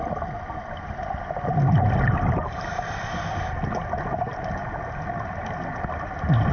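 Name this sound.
underwater breathing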